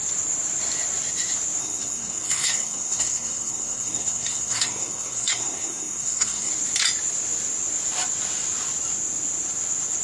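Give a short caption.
Hands turning the opened fluorescent lamp's plastic base and tube assembly, giving a handful of light plastic clicks and taps.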